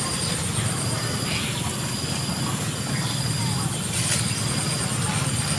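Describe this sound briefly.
Outdoor insect chorus.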